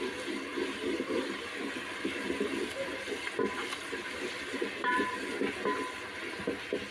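A wooden spoon stirring a bubbling brown pillau base in an aluminium pot over a fire, with a steady sizzle. The spoon knocks against the pot several times in the second half, and the pot rings briefly after some of the knocks.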